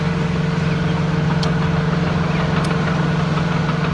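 Steady low machine hum, unchanging throughout, with a faint steady tone above it, like an engine or motor running; two faint ticks in the middle.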